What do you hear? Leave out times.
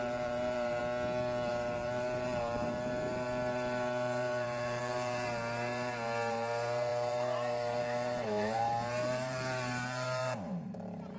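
Small pull-started petrol engine of a model fishing boat running steadily, with a few slight dips in pitch.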